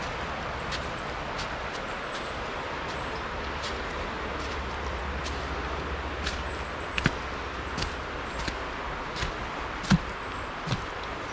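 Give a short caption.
Steady rush of river rapids over rocks, with scattered sharp clicks and taps.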